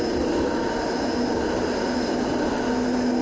Soundscapes > Urban
Passing Tram 7
city, field-recording, outside, street, trolley